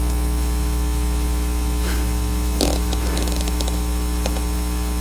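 Steady electrical mains hum with its overtones, with a faint click about three seconds in.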